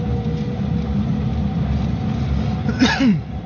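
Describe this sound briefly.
Car driving over a grassy dirt track, heard from inside the cabin: a steady low rumble of engine and tyres.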